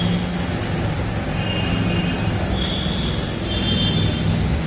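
Birds chirping: short rising chirps in quick runs of three or four, twice, with some thin steady whistles between them, over a low steady hum.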